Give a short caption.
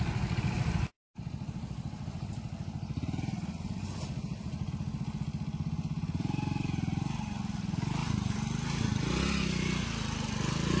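Hero Honda single-cylinder four-stroke motorcycle engine running at low revs as the bike is ridden through shallow river water.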